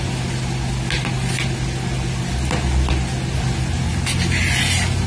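A knife and spoon cutting a slice from a cake and working under it: a handful of light clicks as the metal touches the serving tray, then a soft scrape near the end, over a steady low hum.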